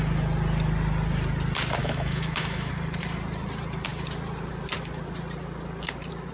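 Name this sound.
honeybees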